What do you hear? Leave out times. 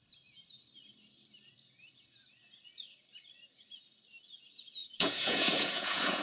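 Small birds chirping and singing.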